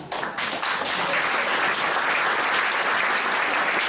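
Audience and panel applauding: a few separate claps at the start fill into steady, dense applause within the first second.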